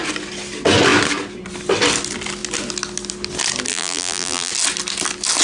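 Foil trading-card pack wrapper crinkling and tearing as it is ripped open by hand, in uneven bursts, the loudest a little over half a second in.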